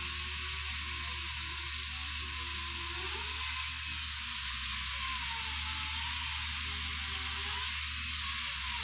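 Pneumatic chainsaw running steadily while cutting into a block: a loud, even hiss with a low hum underneath.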